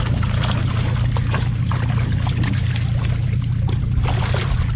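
Water sloshing and splashing as a mesh net bag of fish is worked through the water against a boat's side, over a steady low motor hum.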